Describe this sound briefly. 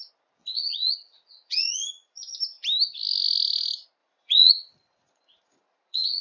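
Domestic canary in breeding condition singing.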